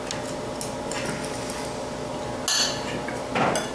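Knives and forks clinking and scraping against ceramic plates as food is cut: a sharp tick early, a fainter one, and a louder ringing clink just before three seconds in.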